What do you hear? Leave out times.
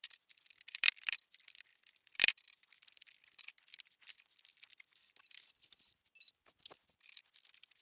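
Wooden beehive frame top bars knocking and clacking as they are pressed into the side bars in a plywood jig.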